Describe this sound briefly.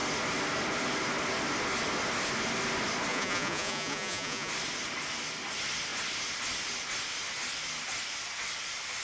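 Steam hissing from the jets of a homemade Hero's steam engine (aeolipile).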